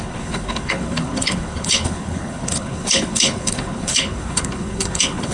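Hand ratchet clicking in short strokes on a tight bolt: a run of sharp metallic clicks, a few tenths of a second apart, coming in small bunches.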